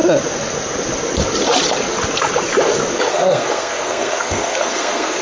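Stones skimmed across water: a quick run of light splashes just after the start and a single sharp slap about a second in, over faint water lapping.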